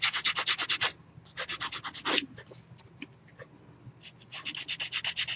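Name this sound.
nail file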